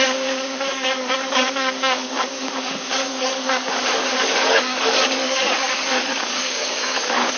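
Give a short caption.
Pressure washer running, its pump giving a steady buzzing whine over the hiss of the water jet striking chemically stripped car-body sheet metal.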